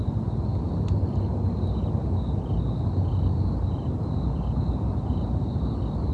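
Insects chirping at night: a steady high trill, with a softer chirp repeating about one and a half times a second, over a faint low rumble of distant traffic.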